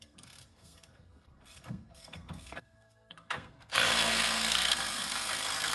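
Cordless impact wrench hammering for about two seconds on a truck's tie rod end nut, stopping abruptly. Before it, a few faint clinks of tools being handled.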